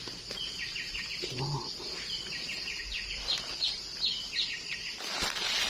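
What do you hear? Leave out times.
A bird calling in groups of short, falling chirps over a steady high-pitched insect drone.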